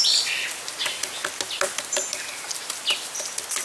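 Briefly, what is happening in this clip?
Birds chirping.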